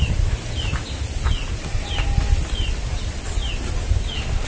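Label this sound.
bird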